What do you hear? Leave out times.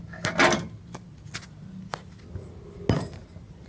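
Handling noise from a tripod projector screen and its white case: irregular clicks, clinks and knocks of metal and plastic parts as the case.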